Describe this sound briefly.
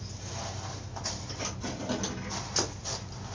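Light, irregular clicks, rattles and rustles of cables and engine parts being handled on a stripped dirt-bike frame, over a steady low hum.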